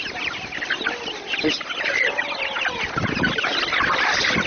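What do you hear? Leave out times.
A flock of chickens clucking and squawking, many short calls overlapping.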